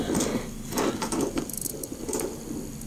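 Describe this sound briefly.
Plastic blocks of a Xiaomi fidget cube being handled and fitted together during assembly: scattered light clicks and clacks.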